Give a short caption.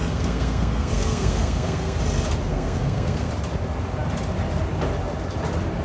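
Scania N230UD Optare Olympus double-decker bus running with a steady low diesel rumble.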